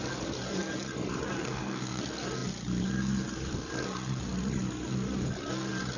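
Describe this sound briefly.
Mustang 310 mini skid steer's engine running steadily under load as the machine drives and pushes snow, its level wavering a little.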